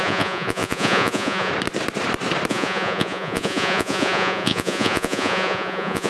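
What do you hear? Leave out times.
Professional aerial fireworks bursting overhead.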